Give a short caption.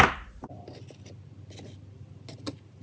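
Plastic handling clicks and scrapes as a sleeved trading card is worked into a rigid plastic toploader.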